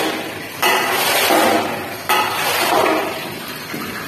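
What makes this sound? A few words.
squeegee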